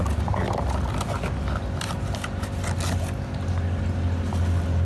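A cardboard box being opened by hand: a sharp snap at the start, then a run of papery rustles and scrapes of the flaps and packing, over a steady low hum.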